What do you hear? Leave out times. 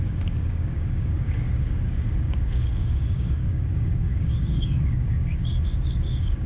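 A steady low rumble throughout, with a few faint short clinks over it.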